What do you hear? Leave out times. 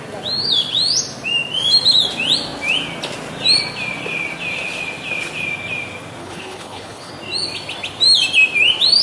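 Oriental magpie-robin singing: four bouts of clear whistled phrases made of rising and falling notes.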